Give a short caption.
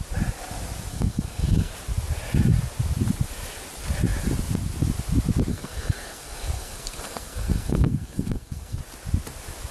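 Gusting wind buffeting the microphone in irregular low rumbles, with rustling and handling noise as a crossbow bolt is pulled from a foam target.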